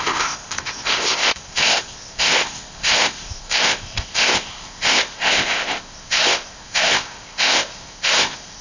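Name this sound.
swishing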